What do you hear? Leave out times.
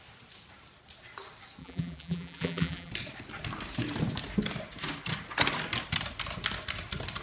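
Dog claws clicking and paws thumping fast on hardwood stairs: a corgi scrambling up a wooden staircase.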